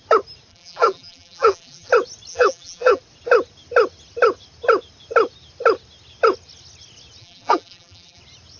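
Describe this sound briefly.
A rail calling.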